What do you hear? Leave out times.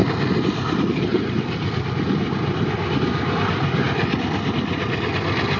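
BNSF freight train running on the rails, a steady, loud noise with no break.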